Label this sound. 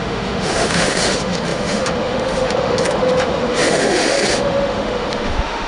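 noodle slurping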